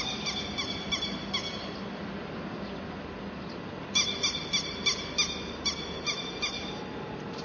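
Grey-headed lapwing calling: two runs of sharp, repeated calls, about three a second, the second run starting about three and a half seconds in and louder.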